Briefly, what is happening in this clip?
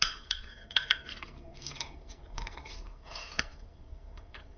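Hands handling a flexible corrugated plastic conduit.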